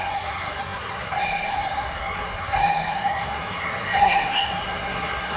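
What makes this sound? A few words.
train horn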